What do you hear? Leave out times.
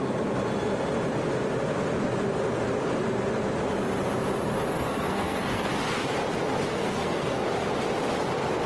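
E5 series Shinkansen running noise heard inside the passenger cabin: a steady rumble and rush of wheels and air.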